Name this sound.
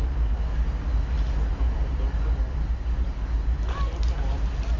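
goose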